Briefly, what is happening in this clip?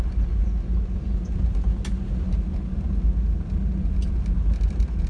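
Inside a vehicle's cabin, its engine and tyres rumble on a gravel road, with scattered small ticks of stones.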